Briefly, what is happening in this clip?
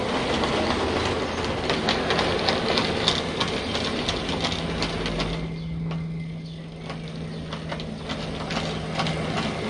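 00 gauge model train running on the layout's track: a steady mechanical whirr and rattle of motor and wheels on the rails.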